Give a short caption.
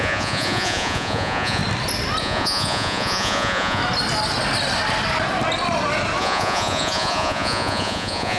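Live court sound of a youth basketball game in a large gym: a basketball being dribbled on the hardwood floor, under players and spectators calling out and talking.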